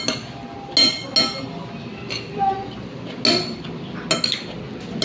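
Metal spoon clinking and tapping against a dish while eating: about eight short, sharp ringing clinks, the loudest about one second and three and a half seconds in.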